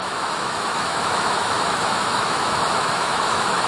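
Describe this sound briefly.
Steady rush of flowing water, an even hiss with no distinct events.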